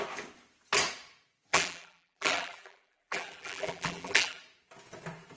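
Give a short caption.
Metal safe-deposit boxes in a vault wall being pried and banged with a long bar.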